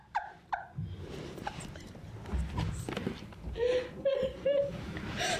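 Short bursts of laughter, with a stretch of low, muffled rubbing and mouth noise in the middle as a man takes a peeled banana off the table with his mouth. The laughter picks up again near the end.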